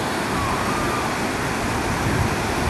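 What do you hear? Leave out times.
River rapids rushing over rocks: a steady, even rush of white water.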